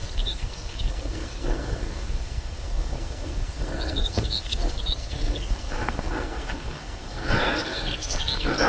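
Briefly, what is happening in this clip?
Outdoor ambience on a windy dune path.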